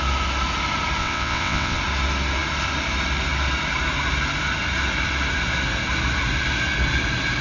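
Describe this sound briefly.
Steady background rumble and hiss with a faint hum that slowly shifts in pitch.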